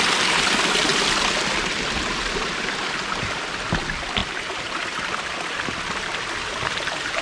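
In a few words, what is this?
creek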